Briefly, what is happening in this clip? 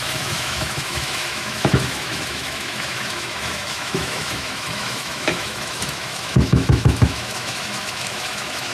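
Chicken drumsticks and carrots sizzling in sauce in an electric skillet, a steady hiss.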